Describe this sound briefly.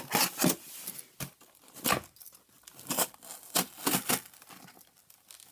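Packing tape being slit and torn off a cardboard shipping box, in irregular bursts of tearing and scraping with sharp clicks and crinkling.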